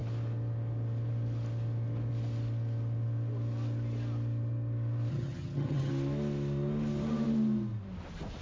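Fishing boat's engine running at a steady pitch while under way. About five and a half seconds in its pitch shifts and wavers, then falls away about eight seconds in, leaving a moment of wind and water noise before a steady engine drone is heard again near the end.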